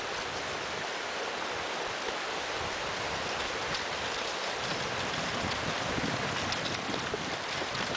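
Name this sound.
river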